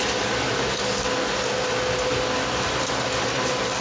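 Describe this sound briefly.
A sheet of paper being folded and creased by hand: scattered short rustles and crinkles.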